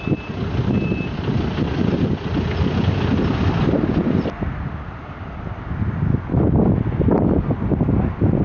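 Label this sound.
wind noise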